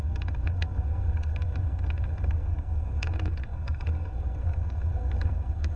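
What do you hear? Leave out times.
Piper Warrior's four-cylinder Lycoming engine and propeller running steadily at low power while the plane taxis, heard inside the cockpit as a deep, even drone. Irregular crackling clicks run over it.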